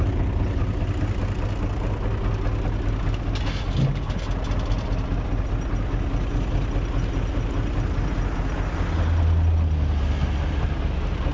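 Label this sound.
tractor engine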